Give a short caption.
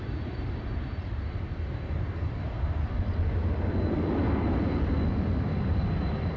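Boeing 767-300 airliner's jet engines running loudly as it rolls out on the runway after landing, with a thin steady high whine throughout.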